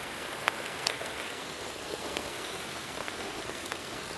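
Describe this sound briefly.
Steady rain falling on forest leaves and undergrowth: an even hiss with scattered sharper drip ticks.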